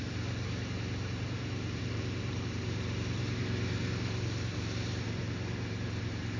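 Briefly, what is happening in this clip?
Wake boat's inboard engine droning steadily close by, mixed with rushing water spray from the wake and wind buffeting the microphone.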